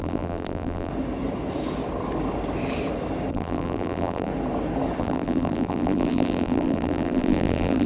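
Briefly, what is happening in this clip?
Diesel-hauled freight train approaching, the locomotive's low rumble growing steadily louder.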